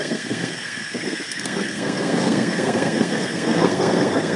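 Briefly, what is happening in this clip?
Safari vehicle's engine running steadily, with an uneven rumble.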